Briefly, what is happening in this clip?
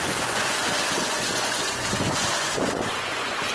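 Wind buffeting the microphone over the wash of open-sea waves against a sailing yacht under way.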